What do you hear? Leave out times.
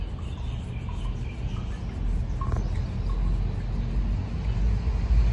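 Domestic cat purring as its chin is scratched, a low continuous rumble, with faint short chirps in the background.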